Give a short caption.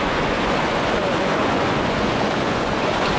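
Sea surf washing and breaking in the shallows, a steady rush of water, with wind buffeting the microphone.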